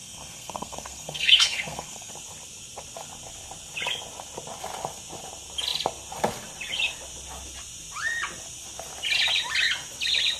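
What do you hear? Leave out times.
Budgerigars chirping in short, scattered calls.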